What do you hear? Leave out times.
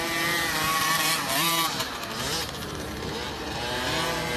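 50cc two-stroke youth motocross bike engines revving high and dropping back as they ride the track.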